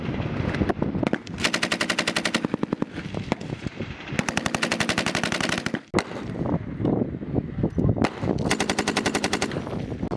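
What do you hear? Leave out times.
M240B 7.62 mm machine guns firing short bursts.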